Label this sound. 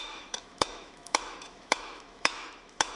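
anvil hammering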